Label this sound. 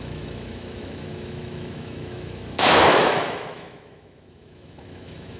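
rifle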